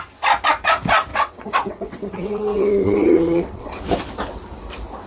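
Chickens clucking in quick short calls, about four a second, then one low held call lasting about a second.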